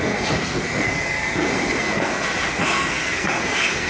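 Automatic wire ring forming and butt welding machine running: a steady mechanical noise with a faint high whine, broken by irregular clicks and knocks, the sharpest one near the end.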